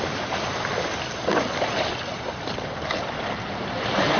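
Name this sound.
ocean waves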